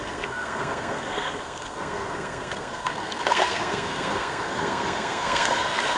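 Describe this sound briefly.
Steady wash of ocean surf and wind on an open beach, with a few faint short chirps and clicks over it.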